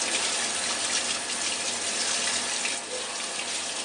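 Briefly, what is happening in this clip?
Kitchen faucet running steadily into a stainless steel sink.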